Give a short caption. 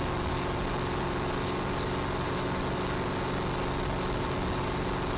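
Supercharged Ford engine of a flat-bottom race boat running under way.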